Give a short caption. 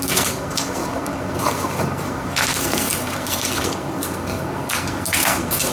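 Scissors snipping flower and eucalyptus stems, with the stems and wrapping paper handled on a tabletop: a few sharp snips and clicks spread through, with light rustling between.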